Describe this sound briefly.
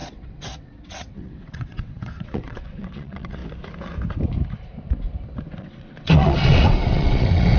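A few short hisses of starting fluid sprayed into the carburetor.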